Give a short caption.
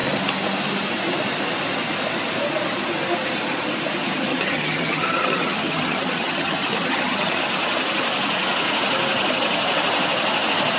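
Steady chorus of insects: a high, rapidly pulsing trill over a continuous shrill drone.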